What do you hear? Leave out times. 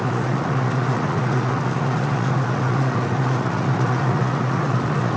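Car cabin noise while driving at a steady speed: a constant low engine hum under road and tyre noise, heard from inside the car.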